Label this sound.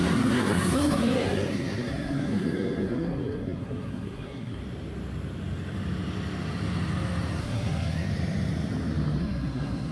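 truck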